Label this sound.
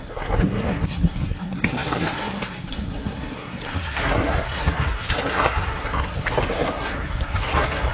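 paddling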